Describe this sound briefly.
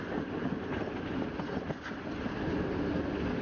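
Wheels of a moving passenger train rolling steadily over the rails at speed, heard from an open coach window.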